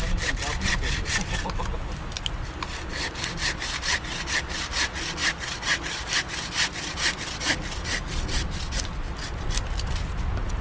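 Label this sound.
hand saw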